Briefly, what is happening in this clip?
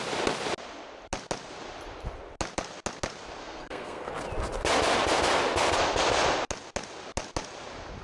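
Semi-automatic rifle fire in rapid strings of several shots, with short pauses between strings.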